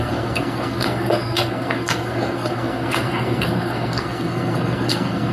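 Eating sounds from a crisp fried potato samosa being picked up and bitten: scattered sharp crackles and clicks, about eight spread over several seconds, over a steady low hum.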